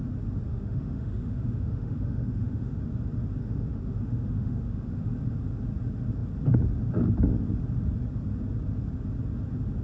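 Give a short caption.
Gusty wind buffeting the microphone in a steady low rumble.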